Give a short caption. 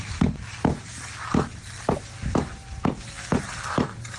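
Hand stamp tamper pounding concrete stamping mats into fresh concrete.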